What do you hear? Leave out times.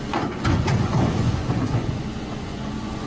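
Caterpillar backhoe loader's diesel engine running steadily as the backhoe arm digs.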